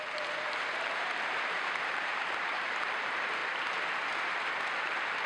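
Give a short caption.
Large audience applauding.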